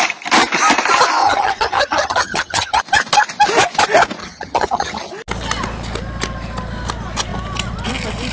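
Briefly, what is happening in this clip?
Loud rushing water and wind with people yelling as a small passenger boat is hit by a breaking wave.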